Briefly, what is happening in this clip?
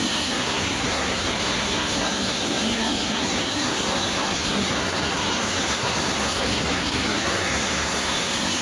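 Loaded freight train of railway tank cars rolling past: a steady, even rumble and rattle of steel wheels on the rails.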